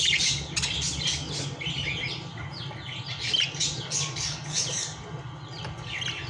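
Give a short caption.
Budgies chirping and chattering: many short, quick chirps and squawks overlapping, over a low steady hum.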